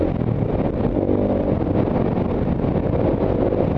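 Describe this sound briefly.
Off-road dirt bike engine heard on board through a helmet camera, running hard with the revs rising and falling as the rider works the throttle and gears.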